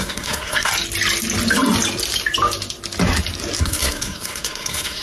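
Water splashing and dripping as raw pork ribs are handled and lifted out of a sink full of water, with a knock about three seconds in as the meat is set down on a wooden cutting board.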